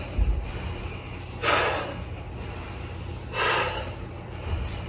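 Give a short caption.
A man breathing hard from exertion during an ab exercise.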